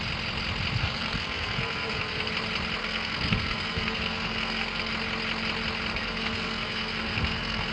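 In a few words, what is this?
diesel engine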